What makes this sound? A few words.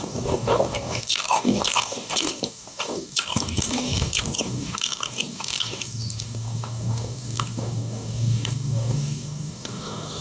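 eating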